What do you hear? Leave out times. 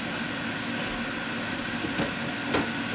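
Breville Ikon juice fountain's motor running with a steady hum while vegetables are pushed down the feed chute.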